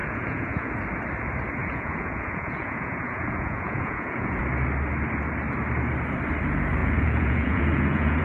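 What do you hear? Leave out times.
Steady outdoor background noise heard through a handheld phone's microphone while walking.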